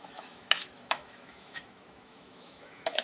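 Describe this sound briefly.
Clinks, taps and scrapes of a spoon against a stainless steel mixer-grinder jar as the coarsely ground chana dal paste is scraped out into a ceramic bowl. The knocks come irregularly.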